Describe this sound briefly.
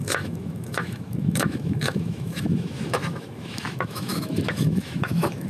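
Kitchen knife slicing an onion on a wooden cutting board.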